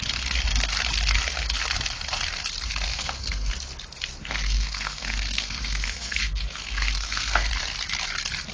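Water spraying from a garden hose onto grass and a small dog: a steady hiss with splashing and brief crackles, while low rumbles come and go.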